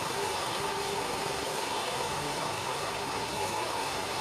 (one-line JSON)
{"title": "stable, air condition - stable, generator", "description": "stafsäter recordings.\nrecorded july, 2008.", "latitude": "58.29", "longitude": "15.67", "altitude": "98", "timezone": "GMT+1"}